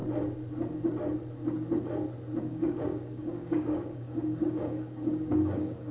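Servo motors and toothed belts of a flying saw motion-control demo rig running: a steady hum with a whir that pulses about twice a second as the axes cycle.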